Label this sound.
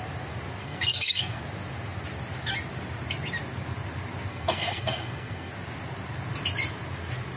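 lovebird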